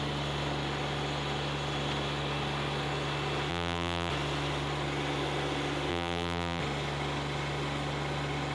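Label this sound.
tractor engine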